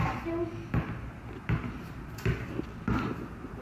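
A short voice sound at the start, then four sharp thuds, evenly spaced about three-quarters of a second apart.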